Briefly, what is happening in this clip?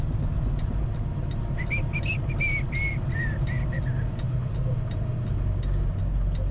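Semi-truck diesel engine running at low speed, heard inside the cab as a steady low rumble.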